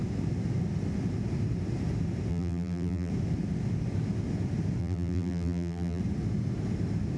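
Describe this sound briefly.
Steady cabin noise of a Boeing 747-400 in its climb-out after takeoff: a low rumble from its four jet engines and the rush of air past the fuselage, heard from inside the cabin.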